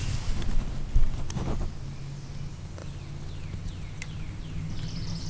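Woodland outdoor ambience: a few birds chirping in short falling notes over a steady low hum, with a couple of soft knocks about one and a half seconds in.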